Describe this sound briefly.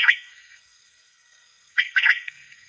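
Recorded quail calls played loudly through the horn loudspeakers of a quail caller. Short calls repeat in quick series.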